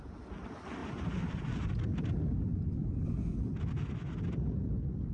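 Wind buffeting the microphone over the rush of water and spray along the hull of a small sailboat, a Contessa 26, sailing close-hauled in big waves. The noise swells about half a second in, stays loud and eases near the end.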